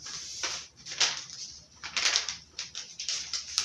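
Large sheets of pattern-drafting paper rustling and crinkling in several short bursts as they are folded over and smoothed flat by hand.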